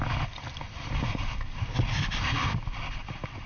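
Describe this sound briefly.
Irregular knocks, scrapes and rubbing from a kayaker shifting about in a kayak in shallow water at the shore, close to the camera worn on his body.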